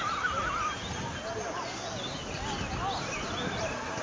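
A wavering, high animal call lasting most of a second at the start, followed by several shorter rising-and-falling calls over a steady background hiss.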